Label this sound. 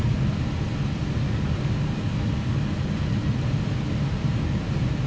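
train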